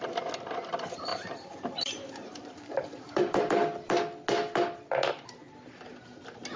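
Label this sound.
hammer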